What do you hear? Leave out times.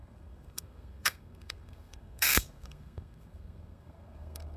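White plastic Paterson film-developing reel being twisted and taken apart by hand: sharp plastic clicks as the flange halves unlock and snap along the core.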